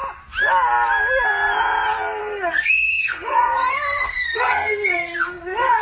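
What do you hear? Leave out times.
A husky howling and yowling in long calls that rise and fall in pitch, and a toddler screaming and squealing back, the two trading calls with short pauses between them.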